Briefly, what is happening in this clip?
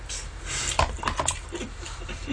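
Close-miked chewing of a mouthful of raw spinach salad: irregular crisp crunches and wet clicks.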